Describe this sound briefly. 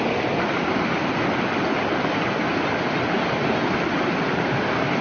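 A river rushing steadily.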